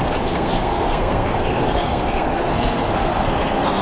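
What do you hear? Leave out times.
Steady rushing wind and road noise from a camera travelling along a road.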